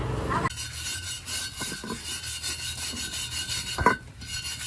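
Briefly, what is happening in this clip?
Hand rubbing and rasping on a workpiece, steady throughout, with many scattered light clicks and taps.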